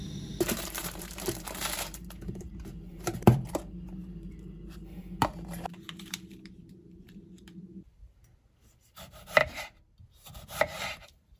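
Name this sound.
knife chopping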